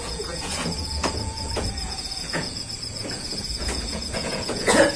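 Night insects, crickets, trilling steadily in a high, rapidly pulsing chorus, with a few faint clicks and a brief louder sound near the end.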